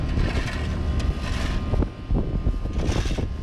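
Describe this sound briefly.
Heavy paving machinery's diesel engines running steadily at a low hum, with repeated uneven scrapes and swishes of steel shovels and push brooms dragging loose asphalt across the pavement.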